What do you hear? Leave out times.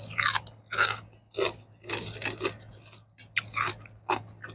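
Close-up chewing of a raw minced-meat salad with crisp fresh vegetables.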